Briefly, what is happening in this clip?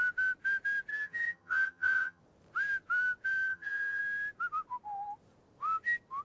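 A man whistling a tune by mouth.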